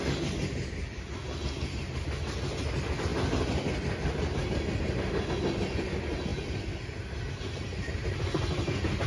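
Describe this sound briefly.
Freight train cars rolling past close by.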